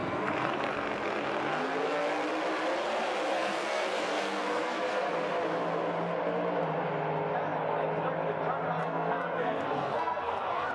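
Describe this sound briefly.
Two Outlaw 10.5 drag race cars' V8 engines running and revving at the starting line.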